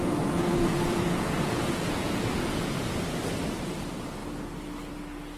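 Ocean surf: a steady wash of breaking waves, fading gradually through the second half.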